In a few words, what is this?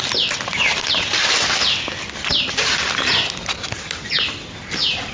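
bird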